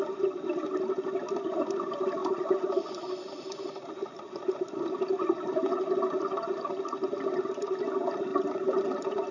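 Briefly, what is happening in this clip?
Scuba diver breathing through a regulator underwater.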